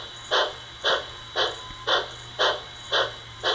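Steam locomotive exhaust chuffing at a steady pace, about two faint chuffs a second, as a train works slowly through the yard.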